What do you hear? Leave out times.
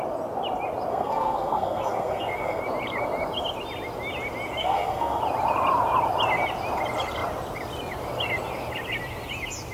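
Small birds chirping rapidly over low traffic noise.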